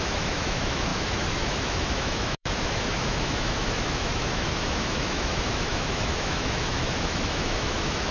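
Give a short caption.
Pink noise test signal for checking left and right speaker channels.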